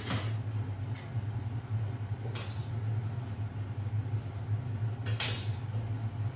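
A metal spoon scraping and knocking against a cooking pan as food is dished out, four brief scrapes spread over a few seconds, over a steady low hum.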